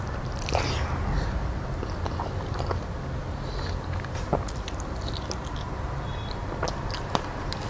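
A man chewing a mouthful of hand-mixed rice close to the microphone, with scattered short mouth clicks and smacks over a steady low hum.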